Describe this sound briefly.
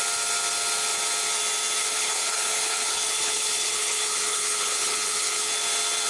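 Electric chainsaw with an Oregon PowerSharp chain, mounted in an Alaskan-style chainsaw mill, running and ripping lengthwise through a log with a steady high motor whine.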